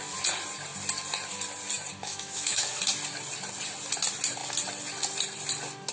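Wire whisk beating whipping cream by hand in a stainless steel bowl, its wires clicking and scraping against the metal in quick, irregular strokes as the cream is whipped stiff.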